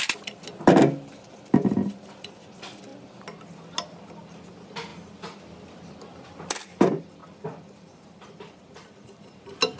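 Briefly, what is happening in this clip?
Metal tools and parts being handled.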